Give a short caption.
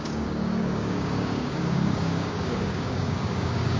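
Road traffic.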